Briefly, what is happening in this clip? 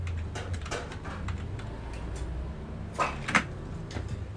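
Scattered, irregular clicks of laptop keys being typed on over a low steady hum.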